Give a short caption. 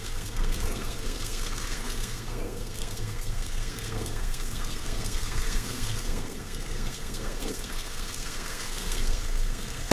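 Water running and splashing at a kitchen sink, with faint clatter of things being handled at the counter.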